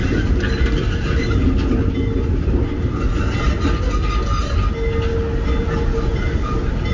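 A set of new R211A subway cars rolling slowly along yard track: a steady heavy low rumble with a faint steady whine over it.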